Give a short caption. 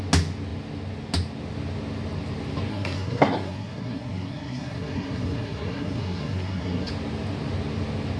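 Steady hum of a small electric fan.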